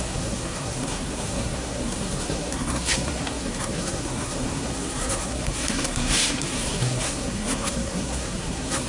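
A pen writing on paper: faint scratching strokes as a word is written out, a little stronger about three seconds in and again between six and seven seconds, over a low steady hum.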